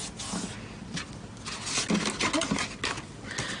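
Cardstock rustling and scraping under the fingers as a glued seam on a folded paper bag is rubbed together and the bag is handled, in short irregular strokes. A few faint, brief voice sounds about halfway through.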